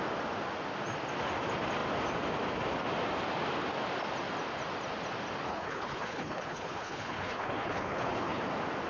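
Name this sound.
surf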